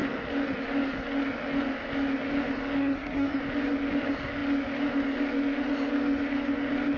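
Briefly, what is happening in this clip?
Bicycle riding along an asphalt road at an even speed: a steady hum of constant pitch, with wind buffeting the microphone.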